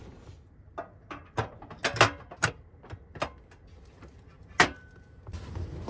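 A run of sharp plastic-and-metal clicks and clacks as a butane cartridge is fitted into a portable cassette gas stove, with one loud click about four and a half seconds in and a couple of duller knocks near the end.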